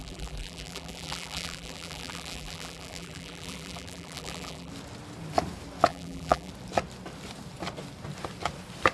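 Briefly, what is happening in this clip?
Nude gimbap being rolled and shaped by gloved hands on a plastic cutting board.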